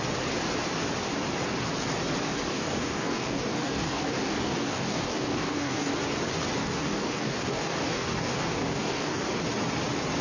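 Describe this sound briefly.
Steady rushing, hissing water noise.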